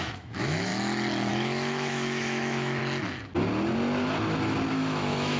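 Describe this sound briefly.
Mud-bog truck engines revving hard through a mud pit.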